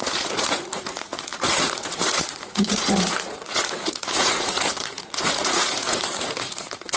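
Thin plastic zip-lock bags of diamond painting drills crinkling as they are handled and turned over, in an irregular run of rustles.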